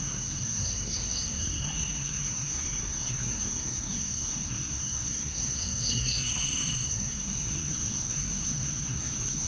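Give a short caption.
Steady high-pitched insect drone of tropical forest ambience.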